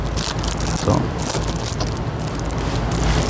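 Close crackling and crinkling as a sheet of 3M magnetic material and its wrapping are handled, steady throughout, with one short spoken word about half a second in.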